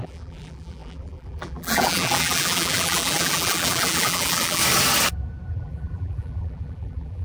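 Bathtub faucet running full, water gushing hard for about three seconds, starting and cutting off suddenly.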